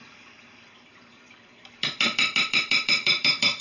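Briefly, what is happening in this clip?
Metal spoon stirring mashed potatoes in a glass mixing bowl, with soft scraping.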